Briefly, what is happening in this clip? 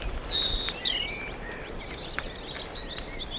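Several small wild birds singing and chirping, with quick trills and short rising and falling whistles, over the low steady rumble of a bicycle riding along a gravel path.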